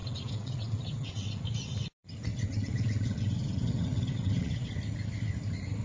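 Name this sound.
birds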